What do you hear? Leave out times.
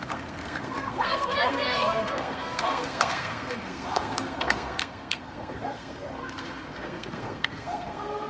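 Ice hockey game in play: players and spectators shouting and calling out across the rink over a steady rink din.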